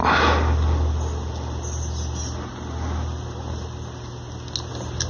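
A person's sharp sniff about half a second in, over a low steady hum, with a few faint small clicks near the end as the pin is worked out of the connector.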